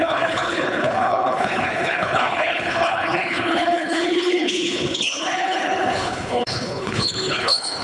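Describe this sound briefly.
Basketball dribbling on a gym floor, with voices echoing through the large hall.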